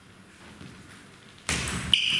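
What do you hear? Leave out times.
Table tennis rally: the celluloid ball clicks sharply off the bats and the table in quick succession, with short high squeaks of players' shoes on the sports-hall floor.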